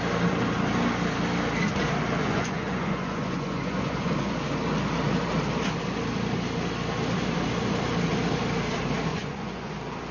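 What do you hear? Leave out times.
John Deere TRS27 two-stage snowblower's small single-cylinder engine running steadily under load as the auger chews through deep, heavy wet snow and throws it from the chute.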